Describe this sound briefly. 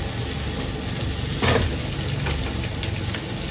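Sliced wiener sausages sizzling in oil in a frying pan, with chopsticks clicking against the pan a few times.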